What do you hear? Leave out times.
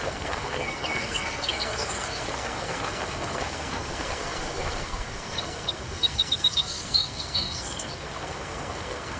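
A steady wash of sea water lapping.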